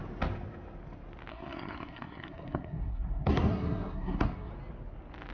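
Aerial firework shells bursting in a sequence of sharp bangs. One comes under half a second in, the loudest a little past halfway and another about a second after that, each trailing off in a rumble, with fainter crackling between them.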